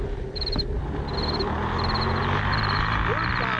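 An insect in the grass chirping in short trills about every three quarters of a second, while a motorcycle engine hums in the distance and grows steadily louder as it approaches.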